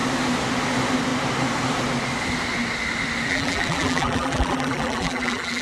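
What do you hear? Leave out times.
E657-series electric limited express train passing through a station at speed.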